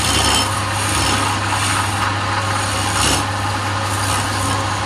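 Wood lathe running with a steady low hum while a hand-held chisel cuts the spinning wooden spindle, a scraping hiss swelling a few times as the tool bites.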